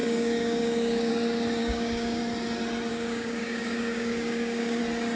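Roborock S5 robot vacuum running on carpet, on what the owner believes is its medium suction setting: a steady hum with an even whine over fan noise.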